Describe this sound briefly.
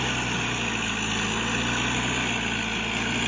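JCB 3DX backhoe loader's diesel engine running steadily as the machine works its front loader bucket, its pitch shifting slightly up and down.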